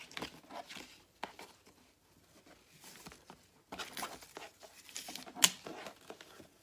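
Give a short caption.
Paper and cardboard packaging being handled: intermittent rustling, crinkling and scraping as a paper receipt folder and a cardboard gift box are moved about.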